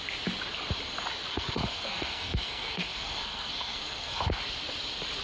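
Canoe paddle strokes: irregular soft knocks and small splashes of the paddle against the hull and water, with two louder hollow knocks partway through. Under them is a steady high-pitched hum of rainforest insects.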